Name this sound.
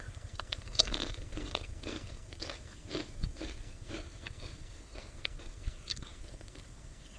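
chips chewing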